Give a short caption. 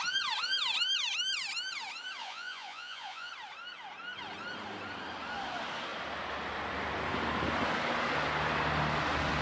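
Emergency vehicle sirens.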